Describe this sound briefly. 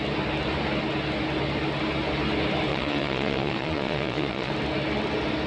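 Road noise from inside a vehicle cruising on an expressway: a steady engine drone under tyre rumble.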